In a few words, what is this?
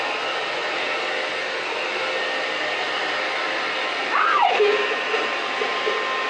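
hair dryer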